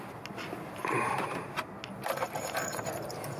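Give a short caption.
Ignition keys jangling and clicking at the Mazda Bongo's steering column.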